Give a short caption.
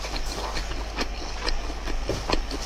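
Close-miked biting and chewing of fried skewers of meat, green peppers and tofu.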